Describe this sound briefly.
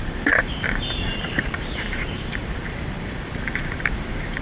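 Tools being handled at a plastic toolbox.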